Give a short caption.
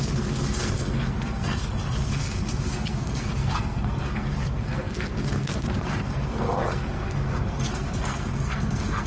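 Two dogs playing rough, with scattered scuffles and a few short whimpers, over a steady low hum.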